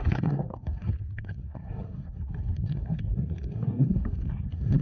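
Muffled sloshing and bubbling of seawater, heard through a phone microphone held under the surface. The sound turns suddenly loud and deep as the phone goes under at the start, with scattered small clicks.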